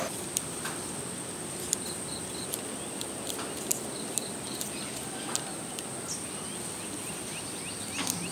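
Insects making a steady high-pitched drone, with a few sharp clicks scattered through it.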